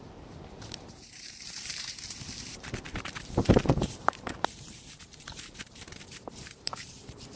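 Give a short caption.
Camp-cooking handling sounds: a utensil scraping and clicking in a pan over a wood fire, with scattered small knocks and rustles.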